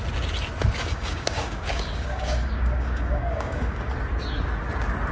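Birds calling faintly in the garden, with a dove cooing briefly about halfway through, over a low steady rumble. Scattered small clicks and rustles come from hands working around plant pots.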